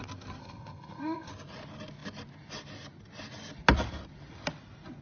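Cats' paws scratching and rubbing against a cardboard box, with scattered scrapes and a sharp knock about four seconds in.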